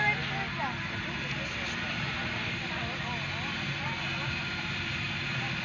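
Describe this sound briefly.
A steady low motor drone with faint distant voices over it.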